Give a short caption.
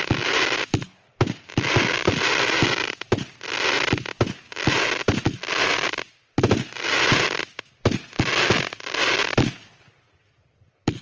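Kimbolton Encore 100-shot firework cake firing.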